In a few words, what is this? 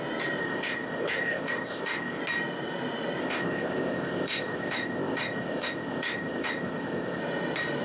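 hammer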